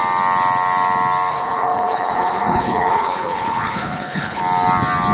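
Kite hummer (sumba) on a flying airplane-shaped kite droning with a steady, buzzing multi-toned hum. Low rumbles and bumps come in over it near the end.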